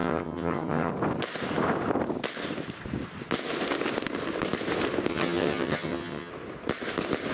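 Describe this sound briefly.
An 18 mm, 16-shot firework cake (Iskra Line 'Blitz Rums') firing its silver-tailed shots, each ending in a titanium salute.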